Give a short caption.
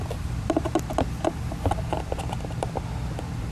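Small irregular clicks and taps of a screwdriver and fingers working the screws out of the back plate of a Panasonic CF-19 Toughbook.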